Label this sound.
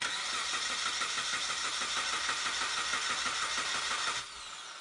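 starter motor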